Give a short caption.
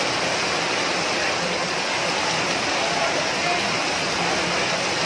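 Floodwater rushing down a street, a steady loud rush of fast-flowing water. Faint voices of people come through now and then.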